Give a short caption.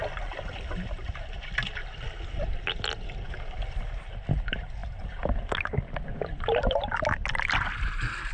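Underwater sound heard through a diving camera's housing: water gurgling and bubbling.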